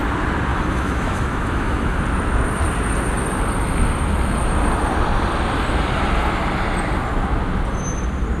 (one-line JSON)
{"title": "Montreal: Parc & Laurier (waiting for Bus #51) - Parc & Laurier (waiting for Bus #51)", "date": "2009-02-12 00:38:00", "description": "equipment used: Olympus LS-10 & OKM Binaurals\nWaiting for bus 51 to arrive at Parc & Laurier to take me home. Listen for the late-night aggressive drivers.", "latitude": "45.52", "longitude": "-73.60", "altitude": "83", "timezone": "America/Montreal"}